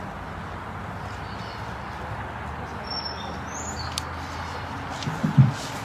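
Outdoor ambience: a steady low background noise with a few faint bird chirps. A short low thump about five and a half seconds in.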